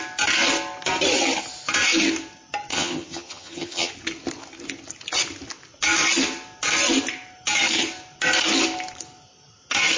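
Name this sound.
spatula and wok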